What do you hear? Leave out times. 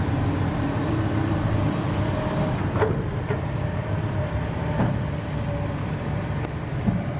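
Heavy diesel engines of a tipping dump truck and a Komatsu excavator running steadily while the truck's raised bed dumps sand.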